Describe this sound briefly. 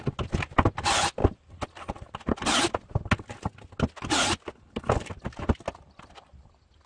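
Woodworking at a bench.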